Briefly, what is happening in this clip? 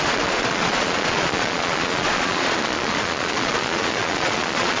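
Steady, unbroken rush of the Crystal River's falling water, a dense even hiss with no change in level.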